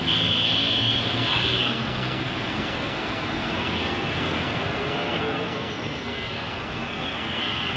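Dense road traffic of buses, cars and auto-rickshaws running in a steady rumble, with vehicle horns honking: a long honk about half a second in, a shorter one just after, fainter ones in between, and another loud honk near the end.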